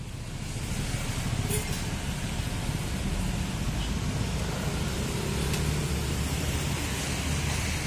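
Steady low rumbling outdoor noise.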